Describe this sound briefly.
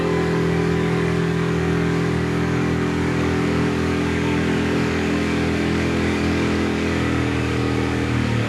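Motorboat engine running at a steady speed.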